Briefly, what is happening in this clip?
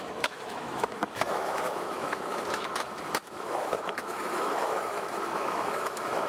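Skateboard wheels rolling over rough concrete, with sharp clacks of the board striking the ground several times as tricks are popped and landed.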